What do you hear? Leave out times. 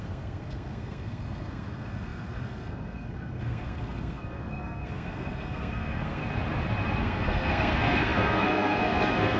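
Twin-engine jet airliner taking off, its engines at takeoff thrust.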